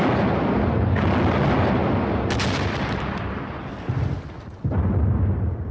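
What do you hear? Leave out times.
Battle sound of gunfire and artillery fire: a dense, continuous din with a deep rumble.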